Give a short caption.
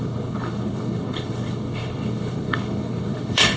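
A hard plastic clip-on toy capsule being handled.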